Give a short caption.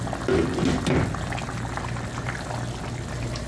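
Pot of green beans and meat in tomato sauce bubbling at a boil on a gas stove.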